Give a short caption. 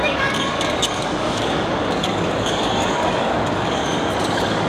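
Basketball gym ambience: a ball bouncing on a hardwood court, sharp knocks scattered throughout, amid a hubbub of players' voices.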